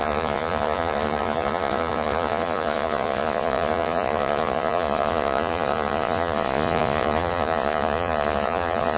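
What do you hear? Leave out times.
CNC lathe running with its spindle turning a long steel bar against the turret tool: a steady machine hum with a constant whine that doesn't change.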